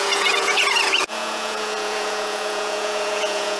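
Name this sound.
crane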